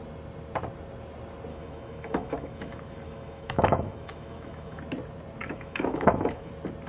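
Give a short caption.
Pool balls clacking against one another and rolling on a pool table: scattered sharp knocks, some single and some in quick clusters.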